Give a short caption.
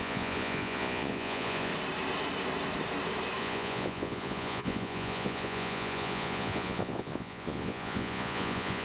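Hidromek HMK 102B backhoe loaders' diesel engines running as the machines drive, a steady loud engine drone whose pitch rises and falls slightly.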